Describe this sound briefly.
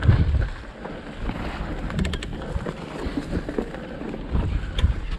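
Mountain bike riding down a dirt forest trail.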